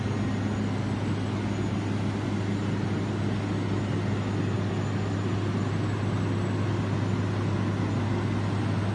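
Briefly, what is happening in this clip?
PP meltblown nonwoven production line running: a steady machine din of blowers and motors, an even rushing noise over a constant low hum.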